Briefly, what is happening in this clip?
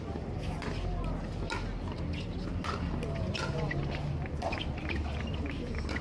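Pickleball rally: hard paddles striking a plastic perforated ball.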